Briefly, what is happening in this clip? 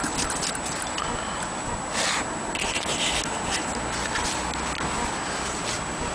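Antique Willcox & Gibbs chain-stitch sewing machine stitching cloth as its handwheel is turned by hand: the mechanism ticks in a rapid, even rhythm.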